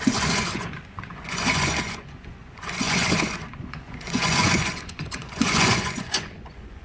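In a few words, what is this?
clutch drum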